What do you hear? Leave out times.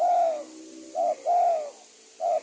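Spotted dove (tekukur) cooing.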